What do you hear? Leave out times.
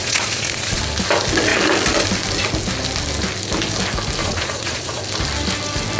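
Beef steak sizzling in a frying pan in melted butter and rosemary: a steady frying hiss with scattered small crackles and clicks.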